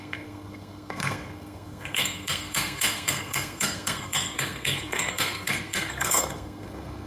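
Brass screw-type sev press being cranked by its handle: a regular metallic clicking, about three to four clicks a second, after two single knocks as the lid is fitted.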